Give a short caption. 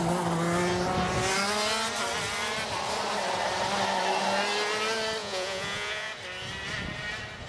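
Racing karts' two-stroke Rotax engines revving, the pitch dropping and climbing again several times as they brake and accelerate through corners.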